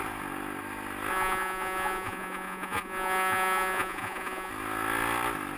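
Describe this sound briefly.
Honda CRF450X single-cylinder four-stroke dirt bike engine under way, revving up and down with the throttle.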